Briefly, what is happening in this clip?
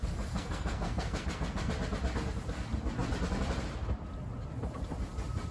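Vale of Rheidol Railway narrow-gauge steam train climbing under way, heard close behind the locomotive from an open carriage window: steady running noise of the engine working, with wheels clattering on the rails.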